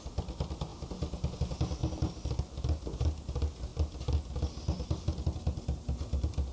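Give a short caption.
Rapid fingertip tapping on a hard white object held in the hand.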